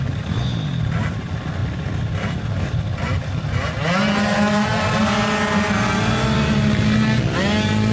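Several racing scooter engines running on the start grid. About three and a half seconds in they rev hard and pull away, their pitch climbing in repeated rising sweeps as they accelerate off the line.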